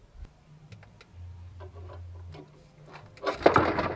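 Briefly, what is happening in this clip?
Hand ratchet wrench clicking in quick runs of short strokes, tightening the nut on a truck's sway bar end link.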